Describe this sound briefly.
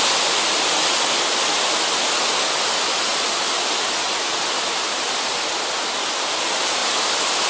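Wind rushing in a steady hiss, strongest in the high range.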